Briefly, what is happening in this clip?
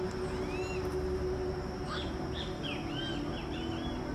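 Great kiskadees calling, a hungry fledgling and its parents.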